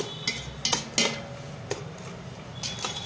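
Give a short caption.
A steel ladle stirring and scraping chicken pieces around a stainless-steel pot, with irregular clinks and knocks against the metal and a light sizzle of the frying masala underneath.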